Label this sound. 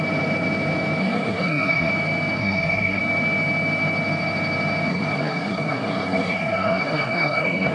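lake waves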